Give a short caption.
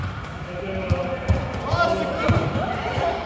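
Volleyballs being struck by hands and forearms and bouncing on a sports-hall floor, irregular smacks and thuds from several balls at once, over the voices of players calling and chatting, echoing in a large hall.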